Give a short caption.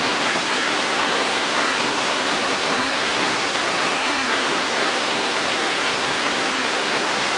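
Steady rushing, splashing water noise in a shallow tank crowded with hybrid magur catfish fry, an even hiss that does not let up.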